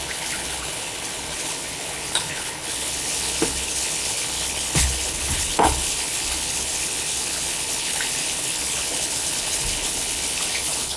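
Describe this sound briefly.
Soy-sauce broth simmering in a metal pan: a steady bubbling hiss.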